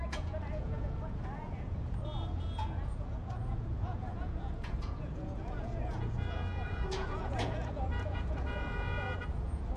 Qalandiya Checkpoint, watchtower - Palestinian kids throwing stones against watchtower
At the end of a demonstration at Qalandiya checkpoint, some Palestinian kids started throwing stones and rocks against a watchtower of the Israeli army